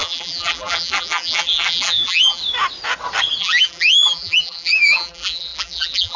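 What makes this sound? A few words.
myna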